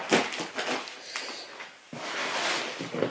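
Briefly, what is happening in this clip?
Plastic mailing bags crinkling and rustling as parcels are picked up and carried, with scattered knocks from the handling.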